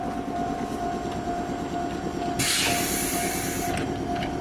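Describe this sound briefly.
A JR 105 series electric train stands at the platform. Its equipment gives a steady whine over a low rumble.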